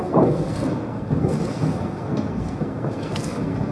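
Wind rumbling on the microphone in uneven gusts, loudest about half a second in.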